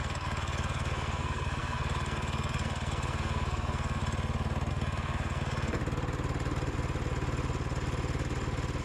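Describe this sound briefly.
Small gasoline engine of a Woodland Mills portable bandsaw mill running steadily.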